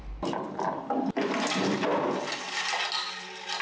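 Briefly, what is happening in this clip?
Hand tools and metal engine parts clattering and scraping, with repeated sharp knocks, as a 1962 Vespa scooter's engine is unbolted and taken off the frame.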